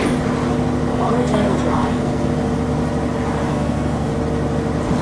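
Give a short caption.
Interior sound of an Alexander Dennis Enviro400 double-decker bus: the diesel engine idles low at a stop.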